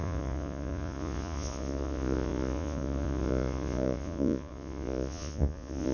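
Motorcycle engine running at low speed over a bumpy dirt trail, with several brief throttle surges and a sharp knock near the end.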